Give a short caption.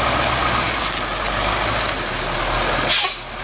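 Ford LT9000 heavy truck's engine running as the truck drives slowly past, the engine note stepping up and down in pitch.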